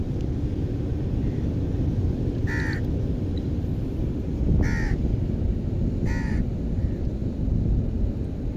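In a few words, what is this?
bird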